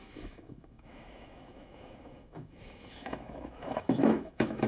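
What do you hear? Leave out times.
A loaded IKEA cube shelf unit being tilted and shifted by hand onto a wheeled dolly.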